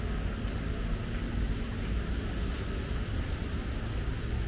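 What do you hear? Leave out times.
Steady low outdoor rumble: wind buffeting the microphone, blended with traffic noise.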